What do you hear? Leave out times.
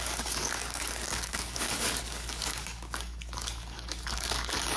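White plastic courier mailer crinkling and tearing as it is cut and pulled open with a knife, with louder sharp crackles now and then.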